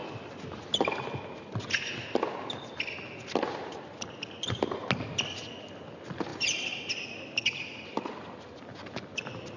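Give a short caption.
Long tennis rally on an indoor hard court.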